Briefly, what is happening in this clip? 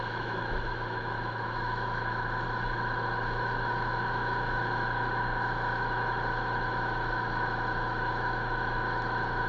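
Vehicle engine running steadily while cruising, a constant hum with a low drone, heard through an onboard camera.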